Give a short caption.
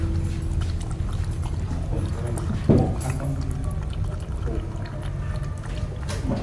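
Dog lapping and slurping liquid from a plastic bowl: irregular wet clicks.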